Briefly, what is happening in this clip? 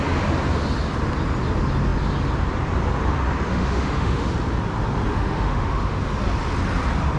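Steady road traffic noise: a continuous rumble of cars and other vehicles on a busy city road close by.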